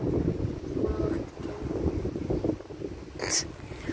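A large dog sniffing at a person's hand, with one sharp sniff near the end.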